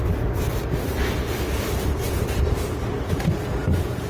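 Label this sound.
handling noise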